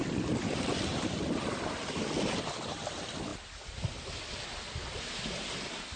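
Outdoor seaside ambience: wind buffeting the microphone over a steady rush of surf. It turns quieter about three and a half seconds in.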